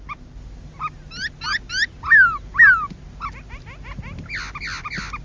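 A dog whining: a run of short, high whines, with two loud falling cries in the middle and a fainter flurry of whines near the end.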